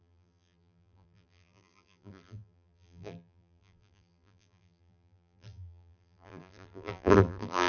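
A few soft handling knocks, then near the end a loud run of scratching and crinkling as the plastic shrink wrap on a sealed trading-card box is cut and torn open.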